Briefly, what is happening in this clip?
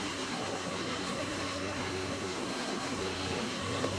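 Steady low electrical hum and fan noise from powered-on arcade and jukebox machines, with a few faint clicks.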